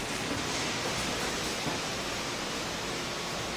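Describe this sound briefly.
Steady running noise of packing-line machinery and conveyors, with three brief louder, hissier surges spread through the stretch.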